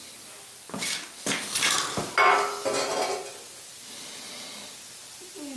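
Magnetic welding squares snapped onto a steel plate: a few sharp metal clanks with a short ring, the loudest about two and a half seconds in.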